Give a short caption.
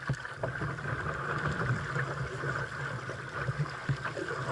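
A 470 sailing dinghy under way in a fresh breeze: water rushing and gurgling along the hull.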